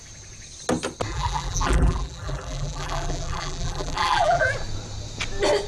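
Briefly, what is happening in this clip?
A woman coughing in several short, harsh fits.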